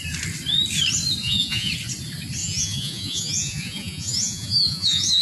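Songbirds chirping: many short, high whistled notes that repeat throughout and come thicker near the end, over a steady low background rumble.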